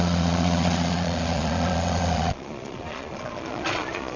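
Off-road trial 4x4's engine running loud and steady, heard close up, which cuts off abruptly about two and a half seconds in, leaving a fainter engine in the background.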